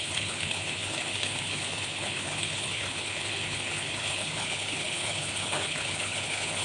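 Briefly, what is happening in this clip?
Ground green-chili spice paste sizzling steadily in oil in a frying pan, with a few sharp clicks of a spatula against the pan.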